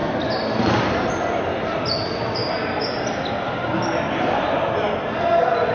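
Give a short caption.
Players shouting and calling across an echoing gym, with dodgeballs bouncing and smacking on the hardwood floor now and then.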